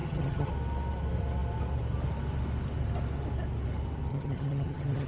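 A sailboat's engine running steadily under way, a constant low hum with wind and water rushing past. Faint voices come and go.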